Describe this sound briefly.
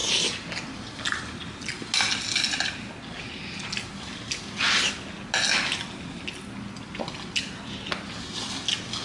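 An eating utensil clinking and scraping against a dish during a meal.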